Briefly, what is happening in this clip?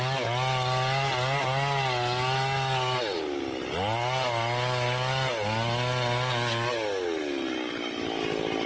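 STIHL MS 382 two-stroke chainsaw running at high revs and cutting through wood in about five spells, its engine pitch falling and rising again in the short breaks between cuts.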